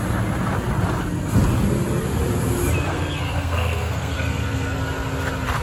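Automated recycling truck's diesel engine running down the street, a steady low rumble.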